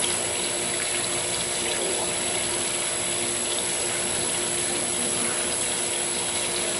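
Steady outdoor background noise, an even hiss-like wash, with a faint constant hum underneath.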